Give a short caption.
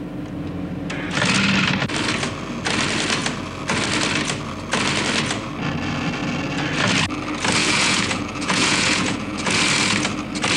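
Teleprinter printing out a noughts-and-crosses grid.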